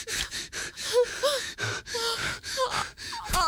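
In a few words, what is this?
gasping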